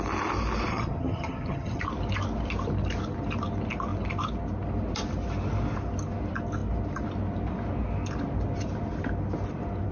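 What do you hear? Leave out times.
Close-up chewing and wet mouth sounds of someone eating instant noodles with fish balls: many small clicks and smacks.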